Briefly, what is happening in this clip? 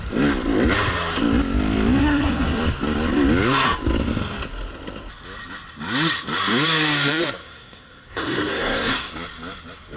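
Dirt-bike engines revving hard, their pitch climbing and dropping again and again as the riders open and close the throttle. The sound breaks off abruptly several times between short clips.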